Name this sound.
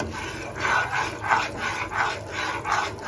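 stirring spatula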